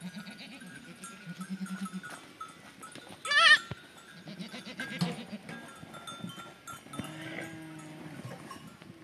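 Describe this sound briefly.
Sheep and goats bleating on and off.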